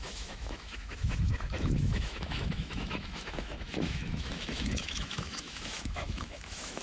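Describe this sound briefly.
American Staffordshire Terrier panting, with low thumps and bumps of movement.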